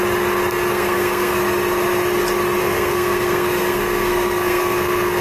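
Steady hum and hiss of a motor-driven nasal aspirator's suction running continuously, with a constant low tone.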